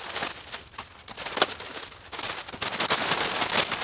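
Plastic wrapping crinkling and rustling, with sharp crackles, as plastic-wrapped metal boat frame parts are handled and unwrapped. The sound comes in two spells with a quieter lull in the middle.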